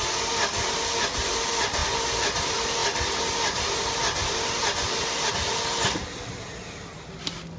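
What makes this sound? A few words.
starter motor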